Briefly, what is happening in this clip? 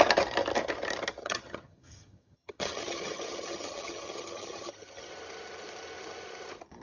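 Braun food processor chopping biscuits.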